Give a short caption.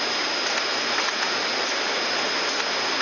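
Automated pallet conveyor and walking-beam assembly machine running steadily: an even mechanical whirring hiss with a faint high steady tone.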